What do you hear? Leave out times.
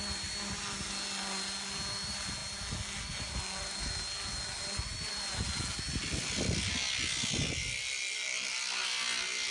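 Cordless Craftsman C3 19.2-volt power tools sanding carved wood.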